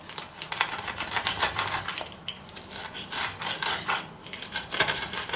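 Pizza wheel cutting through a freshly baked pizza's crisp crust on a wooden board: repeated crunching, rasping strokes, with a sharp click near the end.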